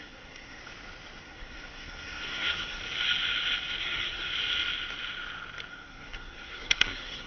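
Edges sliding and scraping over packed, groomed snow during a downhill run, a hiss that swells for a couple of seconds mid-way. Two sharp clicks near the end.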